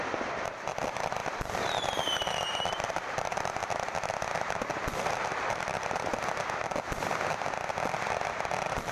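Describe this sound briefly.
Fireworks going off in a dense, continuous barrage of crackling and popping, with a few short falling whistles.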